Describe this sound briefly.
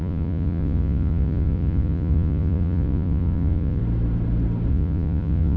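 A motor vehicle's engine running steadily under a low road rumble.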